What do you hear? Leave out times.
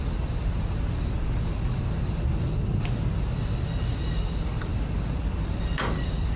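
Insects chirping steadily in woodland, a high trill with regular pulses.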